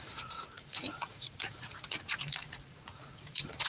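Pokémon trading cards being handled and shuffled: sporadic light clicks and rustles of card stock.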